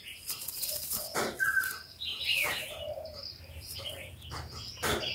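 Spotted dove in a wire cage giving a series of short, soft, low coos, with a few sharp knocks and rustles, the loudest about one and a half seconds in and again near the end.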